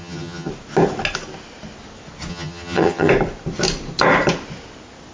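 Large chef's knife sawing and chopping through a tough horseradish root on a wooden cutting board, with sharp knocks of the blade on the board about half a second in and several more between two and a half and four seconds in.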